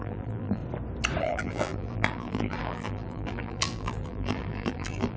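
Close-miked chewing of a mouthful of mul-naengmyeon, cold noodles in icy broth with cucumber and pear, heard as irregular wet mouth clicks and small crackles.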